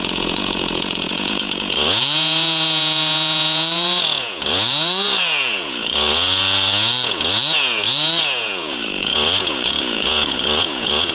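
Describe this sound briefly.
Stihl MS 362 two-stroke chainsaw cutting into a pine trunk.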